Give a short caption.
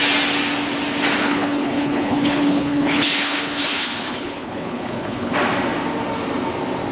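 Heavy industrial machinery running: a steady hum and a high whine.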